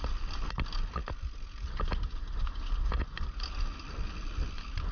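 A loose GoPro camera mount rattling and knocking irregularly over a steady low rumble as a mountain bike rolls down a rough dirt trail.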